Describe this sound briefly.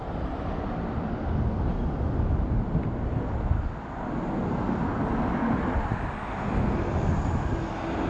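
City street traffic: cars passing with a continuous rumble.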